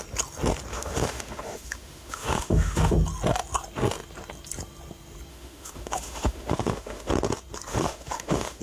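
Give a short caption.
Frozen matcha ice cubes being bitten and chewed: runs of sharp, crackling crunches as the hard ice breaks between the teeth, with a few short lulls between mouthfuls.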